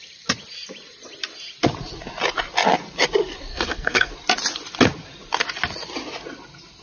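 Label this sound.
cracking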